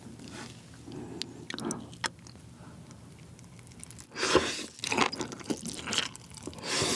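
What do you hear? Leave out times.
Close-miked eating of Chapagetti black-bean noodles wrapped in spicy kimchi: loud wet slurps of the noodles and crunchy, wet chewing of the kimchi cabbage.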